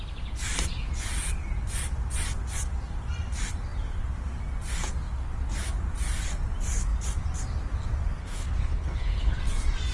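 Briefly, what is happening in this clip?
Aerosol spray paint can hissing in many short bursts, some in quick succession, as small areas are filled in, over a steady low rumble.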